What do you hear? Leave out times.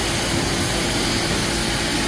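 Pressure washer running steadily: a motor hum under the even hiss of the water jet spraying.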